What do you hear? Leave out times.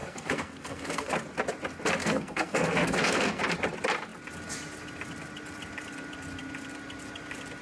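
Single-shaft plastic lump shredder grinding a large plastic lump: loud, dense grinding over a low drive hum, turning into irregular crunches and knocks as the rotor teeth bite chunks off.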